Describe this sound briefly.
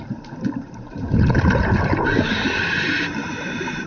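Scuba diver breathing through a regulator underwater.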